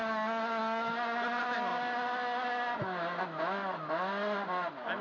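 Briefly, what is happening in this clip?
Rally car engine heard from inside the cabin, running at high, steady revs on a gravel stage.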